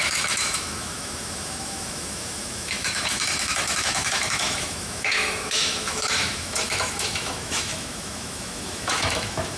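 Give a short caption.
Hydraulic shop press being worked to force a rusted-in mounting bolt out of a propeller hub.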